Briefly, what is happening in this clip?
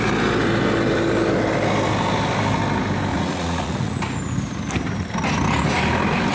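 JCB 3CX backhoe loader's diesel engine running under load while it scrapes and pushes soil with its front loader bucket, the engine note rising and falling as it works.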